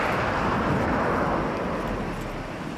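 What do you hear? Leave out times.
A vehicle passing by.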